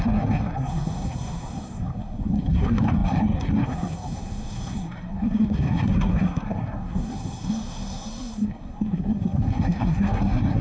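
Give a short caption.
Scuba diver breathing through a regulator underwater.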